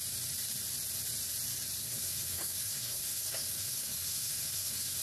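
Shaved beef sizzling steadily as it sears in a very hot frying pan alongside stir-fry vegetables. Two faint clicks come in the middle.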